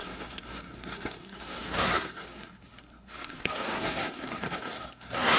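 Clothing rustling against the camera's microphone: a few brief crinkling brushes, the loudest about five seconds in, with a small click in between.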